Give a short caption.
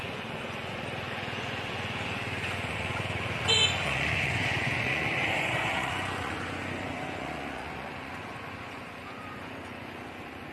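Road traffic passing.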